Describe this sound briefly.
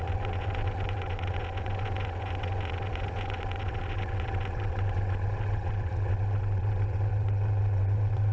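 Yamaha SR400's air-cooled single-cylinder four-stroke engine running steadily under way, recorded on a bike-mounted camera in heavy rain.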